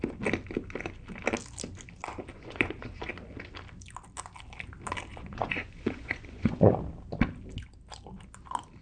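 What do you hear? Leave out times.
Close-miked eating sounds of a person biting and chewing chocolate cake, with many small crunches.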